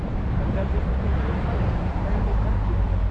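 Wind rushing over the microphone of a phone held out of a moving SUV's window, over a steady low rumble of engine and road.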